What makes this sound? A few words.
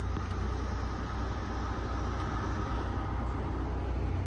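train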